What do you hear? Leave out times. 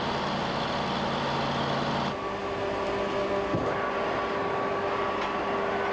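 Steady heavy-machinery noise with a low hum from engines working in a rock tunnel.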